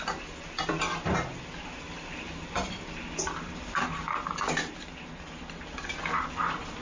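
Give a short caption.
A metal spatula scraping and clinking against a stainless steel pan as crab pieces in thick sauce are stirred, in irregular strokes.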